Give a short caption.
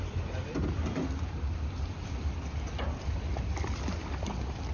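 Steady low mechanical hum from a large moored motor yacht's onboard machinery, with scattered light knocks and clicks.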